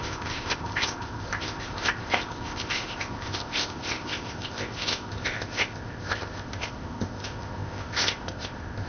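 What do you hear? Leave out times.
Pizza dough being divided with a plastic bench scraper and shaped by gloved hands: irregular sharp taps and scrapes of the scraper on the work tray, with the dough pressed and handled, over a steady background hum.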